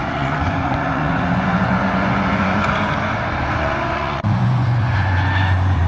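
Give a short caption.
Several cars' engines revving hard around a race circuit, the note climbing through each gear and dropping at each shift, with more than one car heard at once.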